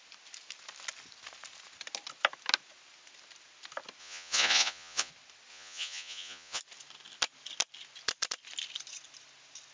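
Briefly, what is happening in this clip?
Irregular metallic clinks, jingles and rattles from tools and small hardware being handled, with a few sharper, louder clicks scattered through.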